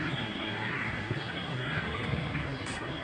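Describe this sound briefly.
Outdoor ambience.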